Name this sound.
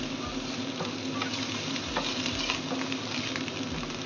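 stir-frying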